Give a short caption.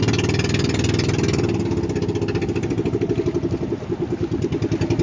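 Engine of a motorized outrigger boat (bangka) running steadily under way, a fast, even low chugging.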